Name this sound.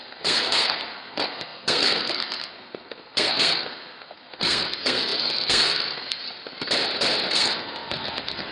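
fireworks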